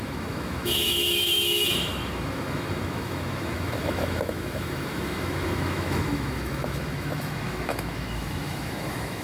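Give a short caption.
Scooter engine idling with its CVT side opened up, a steady low running noise carrying the rough mechanical noise that is being traced.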